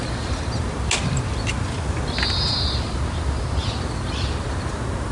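A bird gives one brief high call over a low steady outdoor rumble. A single sharp click comes about a second in.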